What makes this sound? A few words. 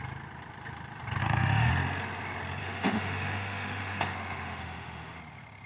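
tractor engine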